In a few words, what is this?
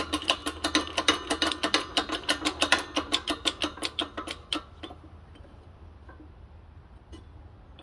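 metal tapping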